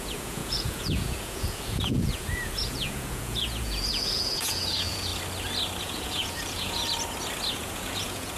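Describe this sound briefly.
Small birds chirping with many short, quick calls over a faint steady outdoor background.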